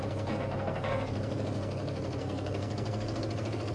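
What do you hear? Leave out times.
The 1968 Ford F350's 360 cubic-inch FE V8 running unevenly with a fast steady beat.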